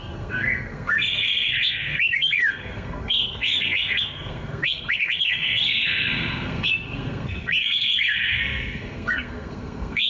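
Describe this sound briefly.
Red-whiskered bulbul of the Huế type singing.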